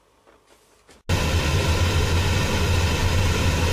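A few faint handling knocks, then about a second in loud television static cuts in abruptly: a steady hiss with a low buzz under it.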